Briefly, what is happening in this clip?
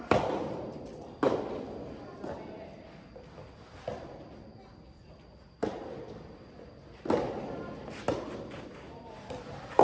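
Soft tennis rally.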